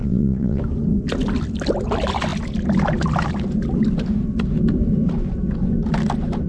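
Water splashing and lapping at the side of a fishing kayak as a hooked trout is reeled in to the hull, with many short splashes and crackles between about one and six seconds in, over a steady low rumble.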